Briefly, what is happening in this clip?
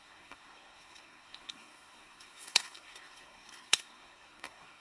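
Machete blade striking a wooden chopping board while chopping garlic.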